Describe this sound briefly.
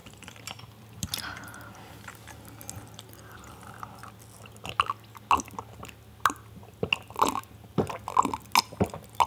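Close-miked chewing of raw filefish sashimi, with dense wet clicking mouth sounds.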